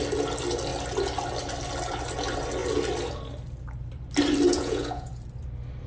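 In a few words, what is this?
water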